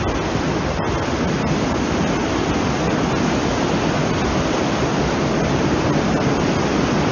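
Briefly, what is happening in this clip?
Choppy sea surf breaking and washing ashore in a steady, unbroken rush, with wind.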